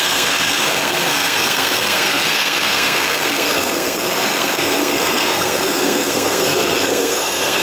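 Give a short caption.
Small handheld gas blowtorch burning with a steady hiss as its flame melts solder onto lead sheet.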